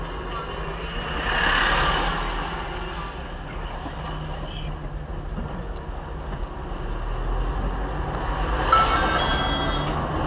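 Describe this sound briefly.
Inside a car: engine and tyre rumble as it pulls away from a near stop and speeds up along the road, with a few short knocks.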